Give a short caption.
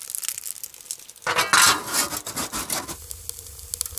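Scattered crackling clicks from wood burning in a tent stove.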